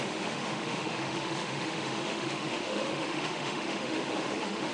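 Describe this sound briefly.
00-gauge model train running on the layout's track: a steady motor hum and wheel rumble with a few faint clicks, growing gradually louder.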